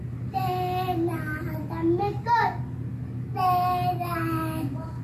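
A young girl singing to herself in short sung phrases with pauses between them. A quick upward slide in pitch about two and a half seconds in is the loudest note.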